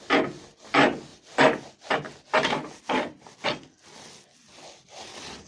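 A flat roller run back and forth over foil-faced foam insulation, pressing it flat into the gypsum mounting adhesive on the wall: seven rasping, rubbing strokes about two a second, then softer rubbing from about three and a half seconds in.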